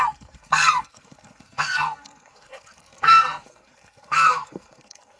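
Domestic goose honking: six loud, short honks about a second apart.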